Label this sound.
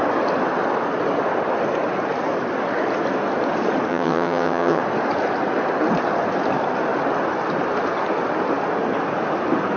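water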